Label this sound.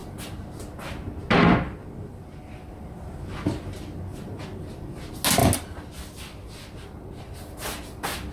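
cupboard door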